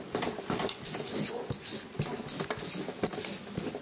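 Felt-tip marker scratching across flip-chart paper as capital letters are written: a quick run of short, hissy strokes, about three a second.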